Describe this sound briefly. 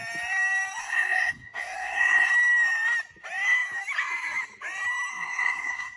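Juliana mini pig squealing while being carried in someone's arms.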